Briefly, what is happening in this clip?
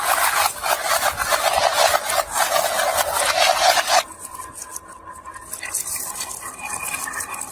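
Dozens of glass marbles rolling down a wavy wooden HABA marble-run track, clicking against each other and clattering on the wood in a dense, irregular rattle.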